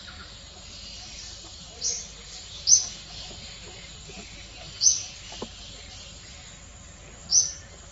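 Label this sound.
bird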